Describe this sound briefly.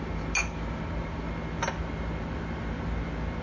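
Ceramic sugar bowl and metal spoon clinking a few times, short and sharp.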